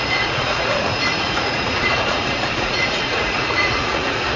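Sound-equipped On3 scale model steam locomotive running along the layout: a steady run of rolling and running noise with a few faint steady tones above it.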